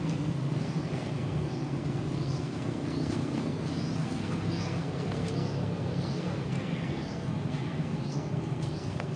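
Outdoor ambience. A short, high, rising chirp from a small animal repeats about a dozen times at uneven intervals, over a steady low hum.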